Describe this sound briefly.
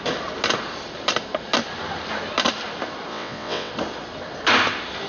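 Several sharp knocks and clicks at irregular intervals over faint room tone.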